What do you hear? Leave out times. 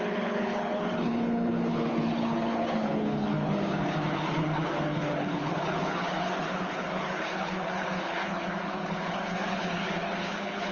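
A pack of IMCA Sport Compact race cars, four-cylinder engines at high revs, racing around a dirt oval. Several engine notes overlap, each rising and falling in pitch as the cars accelerate down the straights and back off for the turns.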